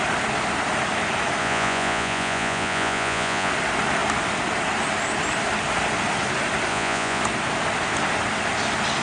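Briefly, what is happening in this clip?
Steady outdoor rushing noise at an even level, with no distinct events.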